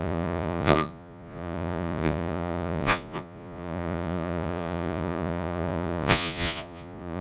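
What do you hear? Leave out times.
A glass beer bottle on concrete struck with a wooden stick.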